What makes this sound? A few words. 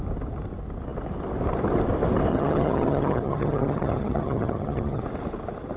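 wind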